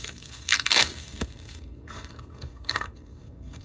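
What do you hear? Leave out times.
Clear plastic wrapping crinkling and rustling in irregular handfuls as a doll is unwrapped.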